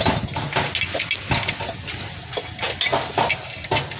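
Irregular metallic clicks and clinks of a wrench working the nuts on the steel housing of a truck air brake chamber, with several close together near the start and more about three seconds in.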